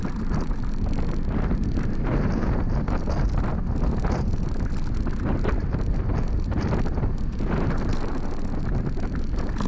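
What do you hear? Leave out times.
Wind rushing over the microphone of a camera on a mountain bike riding downhill on a dirt fire road: a loud, steady low rush. Tyres roll over the packed dirt, and the bumps bring frequent small knocks and rattles.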